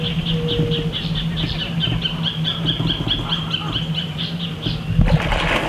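Yacare caiman thrashing at the surface: a loud splash of churned water about five seconds in, lasting around a second. Behind it, a steady, rapid high chirping runs at about five or six chirps a second.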